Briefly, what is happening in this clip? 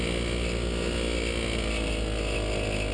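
Falcon XP single-seat ultralight's engine running close by as the plane taxis on grass.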